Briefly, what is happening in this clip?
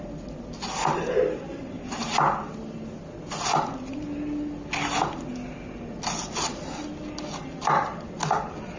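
Sakai Takayuki 33-layer Damascus gyuto knife dicing a tomato.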